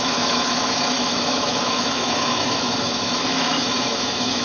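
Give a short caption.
Milling machine running steadily.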